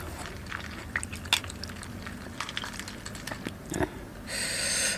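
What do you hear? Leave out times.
Close-miked biting and chewing of juicy watermelon: a run of sharp, wet crunches.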